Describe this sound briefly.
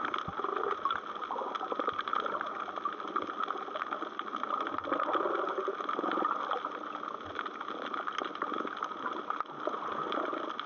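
Underwater ambience.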